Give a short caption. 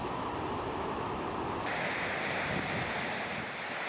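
Ocean waves breaking and rushing as steady surf noise, with wind buffeting the microphone.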